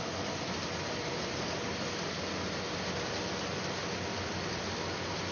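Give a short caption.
Kubota WRH1200A Agri Robo combine harvester running steadily as it cuts grain, a constant engine and machinery drone with a steady low hum.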